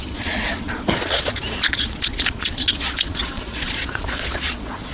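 Someone eating a charred, stick-grilled fish: chewing and biting with irregular crisp crunches and crackling clicks as the blackened skin is pulled apart.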